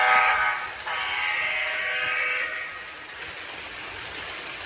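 Chime-horn sound from an O gauge model Amtrak electric locomotive sounding two blasts, a short one then a longer one. After that the train runs past on the track with a steady rumble.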